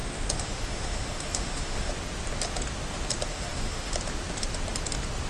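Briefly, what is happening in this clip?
Computer keyboard typing: faint, quick, irregular key clicks as a line of code is entered.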